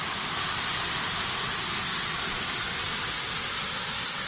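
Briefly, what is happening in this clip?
Steady hiss of water from a hose-reel irrigator's rain gun spraying out of control onto maize plants: the gun cart has tipped over.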